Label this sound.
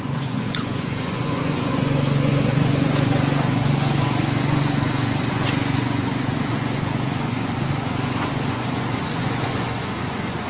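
motor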